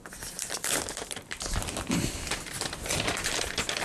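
Thin clear plastic wrap crinkling and crackling as it is pulled by hand off a new smart display, with one sharp crackle a little under a second in.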